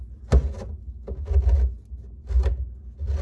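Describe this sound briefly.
A loose kitchen sink basket strainer being twisted and wiggled by hand from below, making about eight irregular knocks and short scraping rubs as it shifts in the sink opening.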